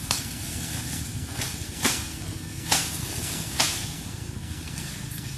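Stihl chainsaw idling with a steady low hum, crossed by four or five sharp cracks at irregular intervals.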